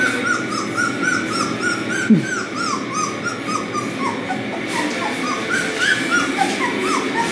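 Beagle puppies whimpering, a quick string of short high squeaks at about three or four a second, with one louder low falling cry about two seconds in.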